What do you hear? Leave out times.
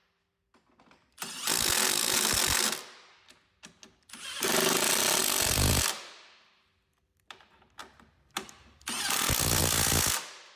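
Cordless impact driver hammering in short bursts as it runs down the steering post mount bolts.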